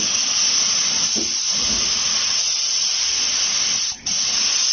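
Compressed-air paint spray gun spraying black paint onto a knife handle: a steady high hiss, broken once about four seconds in, then a short second burst that cuts off.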